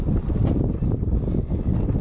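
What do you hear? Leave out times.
Wind rumbling on the microphone of a moving motorcycle, with the bike's engine underneath.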